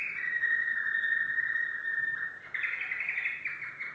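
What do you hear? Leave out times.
Domestic canary singing.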